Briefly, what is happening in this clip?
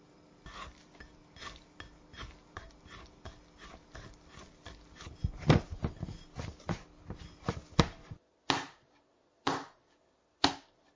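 Hands mixing wet bread dough in a glass bowl.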